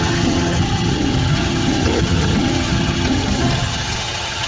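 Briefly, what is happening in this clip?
Chopped banana flower sizzling as it fries in oil in a wide pan while a wooden spatula stirs it, with a few sharp clicks of the spatula against the pan.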